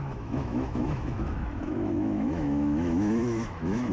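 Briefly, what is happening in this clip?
Two-stroke enduro motorcycle engine, heard from on board the bike, revving up and down again and again as the throttle is worked over rough trail.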